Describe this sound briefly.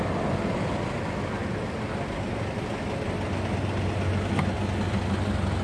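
Steady low hum of a motor vehicle engine running, over an even haze of road noise.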